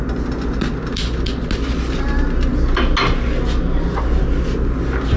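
Sharp clinks and knocks of kitchen utensils against a metal pan: four quick ones about half a second in, a couple more past the middle and a last one near the end, over a low steady hum.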